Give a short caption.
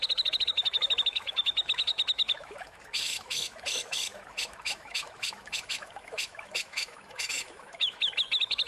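Grey-cheeked bulbul (cucak jenggot) giving harsh, rasping calls in short bursts, running into rapid chattering trills.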